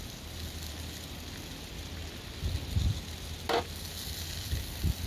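Beef steak sizzling steadily as it roasts, with a few dull thumps and one sharp knock about two-thirds of the way through.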